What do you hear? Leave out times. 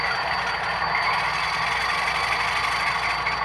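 Model CP Rail diesel road switcher running with its diesel engine sound and rattling running gear, with a thin steady whine on top.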